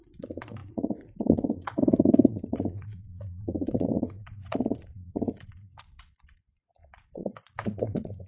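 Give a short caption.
Croakers calling underwater, heard through hydrophones.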